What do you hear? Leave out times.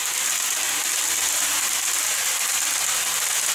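KATO N-scale E231-series model trains running on layout track: a steady, high-pitched rattling whirr of the small wheels and motors, with fine rapid clicking over the rails.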